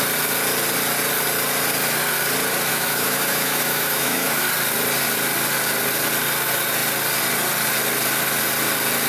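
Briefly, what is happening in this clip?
Small engine of an all-terrain vehicle running steadily as it drives over snow, heard on board, with an even pitch and no change in loudness.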